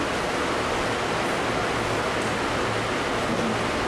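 Steady hiss of background noise with a faint low hum underneath, between sentences of a talk.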